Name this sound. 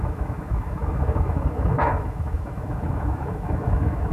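knock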